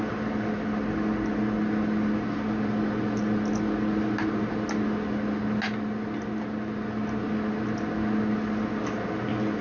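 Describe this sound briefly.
A steady machine hum with a low tone runs throughout.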